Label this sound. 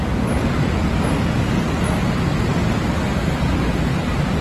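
train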